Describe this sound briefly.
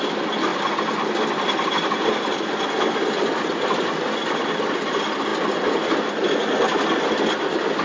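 Fortschritt E512 combine harvester running with its threshing and separating gear turning.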